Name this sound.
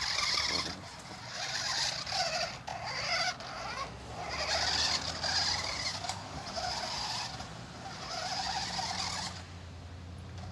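RC car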